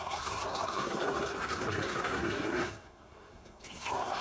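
Moroccan tea poured in a long stream from a high-held metal teapot into small glasses, splashing as it lands. The pour stops just before three seconds in and starts again about a second later.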